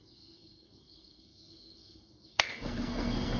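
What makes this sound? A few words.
motor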